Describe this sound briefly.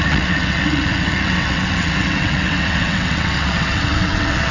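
Kobelco SK200 excavator's diesel engine running steadily.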